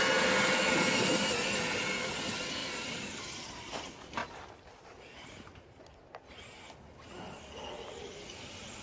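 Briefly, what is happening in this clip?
Electric RC monster truck (Traxxas E-Maxx) driving in snow.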